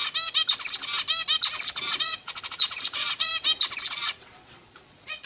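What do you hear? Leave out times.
Zebra finches giving short, scattered chirping calls.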